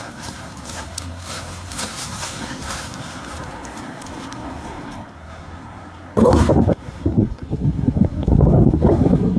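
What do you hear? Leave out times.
A person wading into a lake, with water splashing and sloshing around his legs.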